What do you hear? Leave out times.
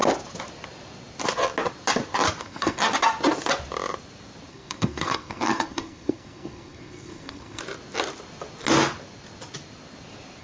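Rubber balloon handled and rubbed between the hands: irregular bursts of rubbing and crinkling, with a few short sharp snaps.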